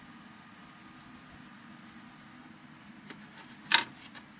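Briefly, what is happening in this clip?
A record being changed on a SHARP VZ-1500 turntable.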